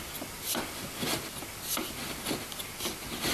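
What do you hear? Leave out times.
Wooden planetary gear train turning.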